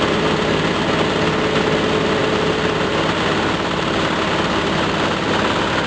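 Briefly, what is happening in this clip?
Belt-driven forage chopper-grinder running under power from its engine, grinding corn stalks and husks: a steady loud mechanical noise with a dense rapid rattle over the engine's drone.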